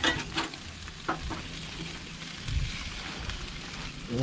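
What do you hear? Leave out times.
Jerk chicken sizzling over charcoal on a drum grill, with a metal spatula clicking and scraping against the mesh grate as the pieces are turned.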